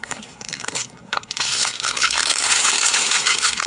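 A few plastic clicks as a pill stock bottle is handled and opened. Then, from about one and a half seconds in, a dense rattle of tablets pouring and sliding across a plastic pill-counting tray for about two seconds.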